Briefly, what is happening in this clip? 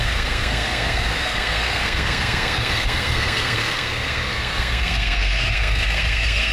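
Go-kart engine running at speed, its note rising and falling through the corners.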